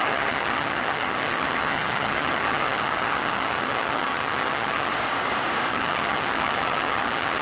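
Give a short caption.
Heavy rain pouring steadily onto a corrugated metal roof, an even hiss of drops.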